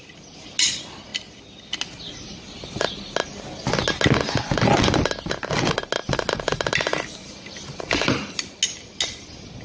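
Screwdriver clinking and scraping against the metal end cover of an electric fan motor as its cover screws are tightened. Scattered sharp metallic clicks, with a busier stretch of clicking and scraping in the middle.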